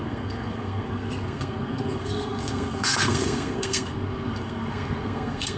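A stainless steel bowl clattering once on the stovetop about two and a half seconds in, followed by two lighter clinks, over a faint steady hum.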